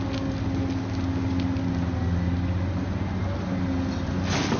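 Large Caterpillar hydraulic mining excavator running, a steady diesel drone with hydraulic load as it digs, with a short burst of rough, rattling noise near the end.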